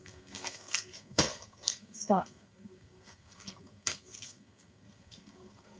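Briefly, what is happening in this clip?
A pet dog stirring beside the microphone: scattered light clicks and knocks.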